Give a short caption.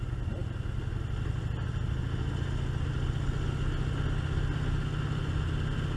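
Motorcycle engine running at a steady cruise with a low, even note.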